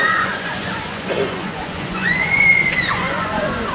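Voices in the background, including a high drawn-out shout or squeal about two seconds in, over a steady rushing noise.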